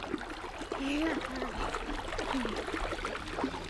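Shallow pool water splashing and lapping as a small child paddles through it, a steady watery wash, with faint voices in the background.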